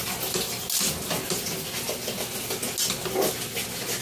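A few sharp clicks and knocks of kitchen cookware being handled, spaced a second or two apart, over a low steady hum.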